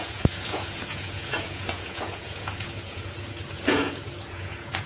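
Chopped onions and curry leaves sizzling in hot oil in a kadhai as a metal spatula stirs them, with scattered scrapes and clicks of the spatula on the pan and one louder knock about four seconds in. The onions are frying until they turn light pink.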